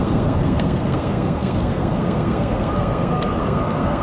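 Steady low rumble of a road vehicle running, with a faint steady whine above it and a few light ticks.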